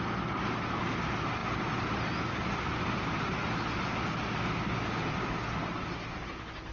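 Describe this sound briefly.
Steam train running across a bridge in the distance: a steady, continuous rumble.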